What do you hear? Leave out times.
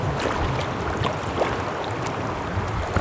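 Steady rush of river water around a drift boat, with a few light knocks and clicks.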